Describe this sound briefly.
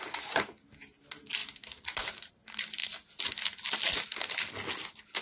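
Foil wrapper of a Pokémon TCG booster pack being torn open by hand: a run of short crinkles and rips.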